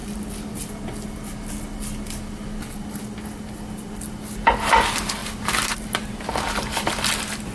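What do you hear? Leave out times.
Kitchen prep handling: soft rubbing and paper rustling with scattered sharp clacks and knocks of containers and lids.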